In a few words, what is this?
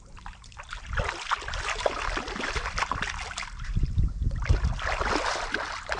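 water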